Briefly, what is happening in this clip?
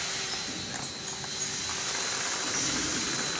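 Popcorn caramel coating and cooling machinery running: the rotating perforated cooling drum and its axial cooling fans make a loud, steady mechanical whir with a thin, high, steady whine.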